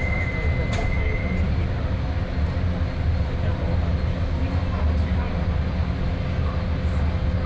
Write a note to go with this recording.
inside the MRT train, Sony PCM D50 + Soundman OKM II